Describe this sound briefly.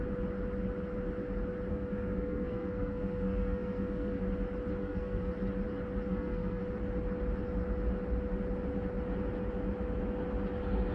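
Steady hum with one constant tone over a low rumble from an ET42 electric locomotive standing with its freight train, its auxiliary machinery running.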